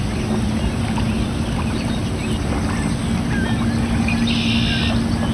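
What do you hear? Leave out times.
A steady low drone and rumble under scattered short, raspy, high-pitched bird calls.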